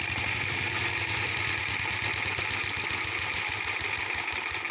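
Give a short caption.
Single-cylinder diesel engine of an 8 hp water pump set running at a steady, even beat, with water gushing from the outlet pipe.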